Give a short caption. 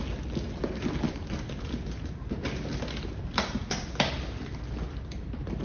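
Thin plastic wrap crinkling and rustling faintly as it is handled and pulled at.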